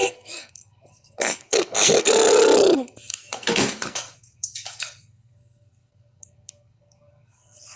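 A child's wordless vocal noises: a laugh at the start, then a loud drawn-out voiced sound about two seconds in that drops in pitch at its end, and a shorter one near four seconds. After that only a faint low steady hum remains.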